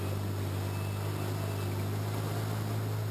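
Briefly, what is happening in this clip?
Off-road 4x4 engine working up a steep rocky climb.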